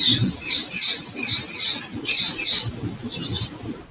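A bird chirping faintly in the background: a quick run of about seven high chirps, roughly three a second, then a few weaker ones.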